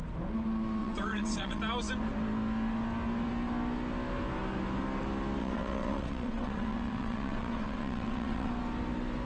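Honda S2000's 2.0-litre four-cylinder engine pulling hard under acceleration, heard from inside the cabin. Its pitch dips briefly, then steps up under half a second in and climbs gradually. About six and a half seconds in it drops a little and then holds steady.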